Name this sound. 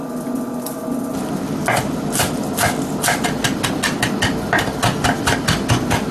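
knife chopping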